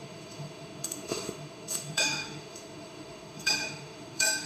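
Metal spoon clinking against a ceramic bowl: three ringing clinks, about two, three and a half and four and a half seconds in, the last the loudest, with a few lighter taps before them.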